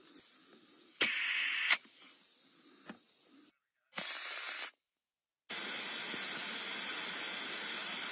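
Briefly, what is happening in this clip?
Air hissing out of a car tyre through an ARB tyre deflator screwed onto the valve stem, the tyre being let down to about 33 PSI. It comes in separate bursts.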